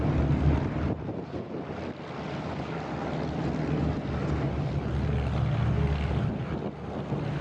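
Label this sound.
propeller aircraft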